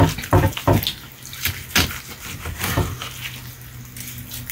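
A knife and gloved hands working on a juicy roast prime rib: a handful of short wet squishes and sharp clicks in the first three seconds, fainter after.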